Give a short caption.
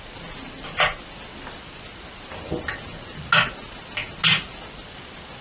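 Sharp metal clicks from the fold-out thread spool pins on a Łucznik KL.441 sewing machine as they are snapped up and folded back down.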